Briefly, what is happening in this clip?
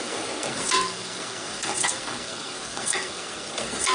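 Box fan turning slowly on reduced voltage from a variable autotransformer, its blades grazing a foil-covered paper tag contact.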